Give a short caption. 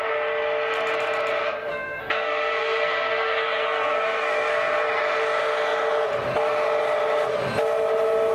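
Chime whistle of CP 2816, a 4-6-4 H1b Hudson steam locomotive, sounding one long, steady blast as the train passes.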